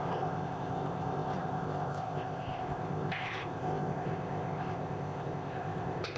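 Peanuts frying in hot oil in a stainless-steel kadhai with a light sizzle, under a steady appliance hum that is the loudest sound. About three seconds in, a handful of peanuts is dropped into the oil.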